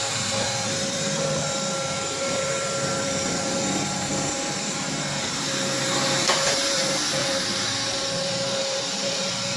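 Roborock S6 robot vacuum cleaning a shag rug: the steady hum of its suction fan with a steady mid-pitched whine. One sharp knock comes a little past halfway.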